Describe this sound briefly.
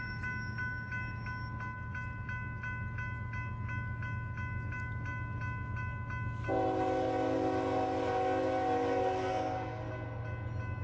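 Railroad crossing bell ringing steadily over the low rumble of an approaching diesel freight train.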